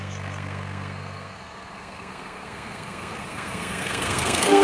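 Dump truck engine running with a steady low hum that fades out about one and a half seconds in. A train's rumble then builds, and its horn starts to sound just at the end.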